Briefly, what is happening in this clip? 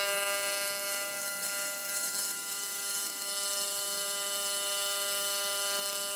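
Welding arc on the aluminum transmission stub.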